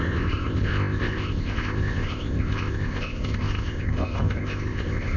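Penn Battle III 3000 spinning reel being cranked steadily to retrieve a lure: a low, even running sound with scattered small clicks.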